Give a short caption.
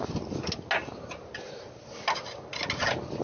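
Scattered sharp metal clinks and scrapes: a screwdriver working against the pivot bolt and plate of a truck's upper control arm mount, about half a dozen distinct clinks spread irregularly.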